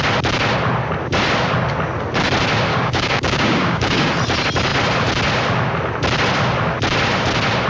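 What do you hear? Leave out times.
Gunfire in a shootout: dozens of separate shots, each with a ringing echo.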